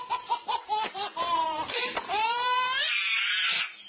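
A person laughing hysterically in rapid, high-pitched bursts that climb into a long rising squeal, then break into a breathy wheeze that cuts off just before the end.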